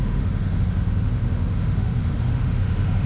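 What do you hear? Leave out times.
Motorcycle running at low speed, heard from the rider's own bike as a steady low rumble.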